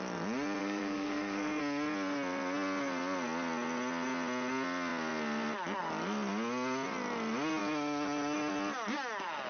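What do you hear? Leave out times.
Gas chainsaw cutting into a wooden log to rough out a carving, its engine held high and repeatedly dipping and climbing back in pitch as the throttle is eased and reopened in the cuts.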